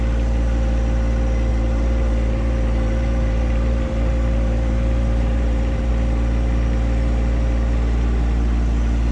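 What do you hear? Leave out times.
John Deere compact tractor's engine running steadily while the tractor drives along.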